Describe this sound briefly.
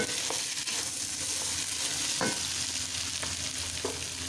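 Minced meat with green peppers and potatoes frying in a non-stick pot, a steady sizzle with a wooden spoon stirring it and clicking against the pot now and then.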